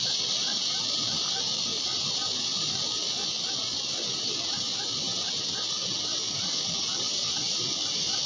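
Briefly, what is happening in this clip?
A steady, high-pitched hiss that holds at an even level without a break.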